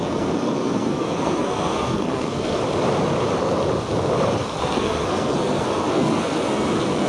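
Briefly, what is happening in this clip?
Steady wind rushing and buffeting over the camera microphone during a parachute descent.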